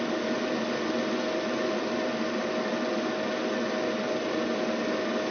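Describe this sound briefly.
Film projector running: a steady mechanical whir with one constant humming tone and a hiss over it.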